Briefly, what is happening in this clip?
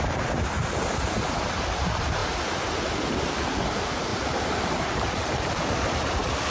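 Atlantic Ocean surf washing in over a sandy beach: a steady hiss of small breaking waves and foamy swash.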